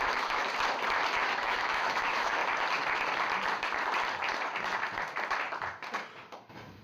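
Audience applauding, starting abruptly and fading away about five and a half to six and a half seconds in.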